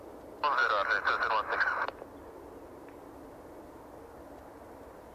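A short air-traffic-control radio call comes through a scanner speaker about a second in. Otherwise the distant Airbus A320's jet engines run steadily as it moves slowly on the runway.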